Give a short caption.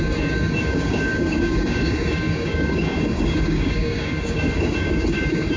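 Loaded freight train of tank cars rolling past close by.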